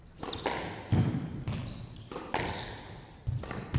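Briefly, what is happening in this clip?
Squash rally: the ball is struck by rackets and smacks off the walls and glass of the court, a string of sharp impacts, with short high squeaks from the players' shoes on the wooden floor.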